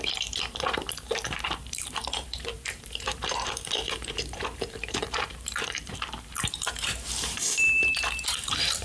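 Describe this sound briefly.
Close-up chewing of chewy rice cakes in a thick spicy sauce: a steady stream of wet, sticky mouth clicks and smacks, with now and then a light clack of wooden chopsticks in the container.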